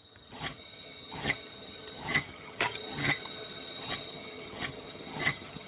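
About a dozen short, sharp scraping strokes, some swelling into a scrape, at uneven spacing and coming faster near the end, over a faint steady hum: workshop tool sounds.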